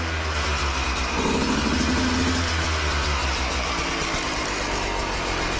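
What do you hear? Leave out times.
Rebuilt Yamaha YZ125 two-stroke single, bored out to 144 cc and breathing through an FMF exhaust, running at idle.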